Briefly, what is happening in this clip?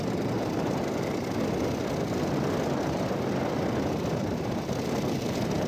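Motorcycle engine running at a steady pitch while riding on a rough dirt road.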